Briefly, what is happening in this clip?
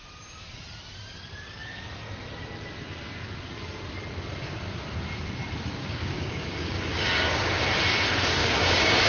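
Boeing 737-800's CFM56-7B turbofan engines spooling up to takeoff thrust.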